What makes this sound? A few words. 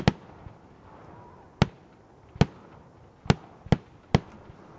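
fireworks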